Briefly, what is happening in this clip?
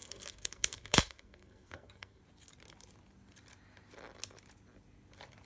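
Cellophane wrap being pierced and torn off a cardboard box, crinkling and rustling in irregular bursts with a few sharp clicks.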